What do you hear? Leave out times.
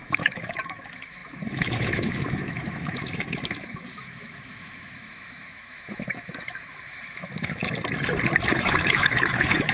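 Scuba regulator exhaust bubbles from a diver breathing underwater.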